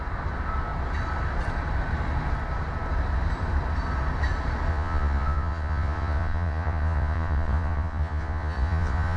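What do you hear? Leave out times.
Empty coal train rolling past with a steady heavy rumble from the hopper cars and diesel locomotives.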